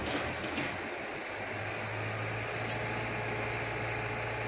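Hydra pick-and-carry mobile crane's diesel engine running steadily as the telescopic boom is raised, with a deeper steady hum coming in about two seconds in.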